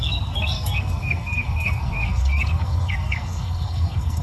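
Small birds chirping in a quick run of short, high notes, about three or four a second, then a few scattered downward-sliding calls, over a steady low rumble of wind on the microphone.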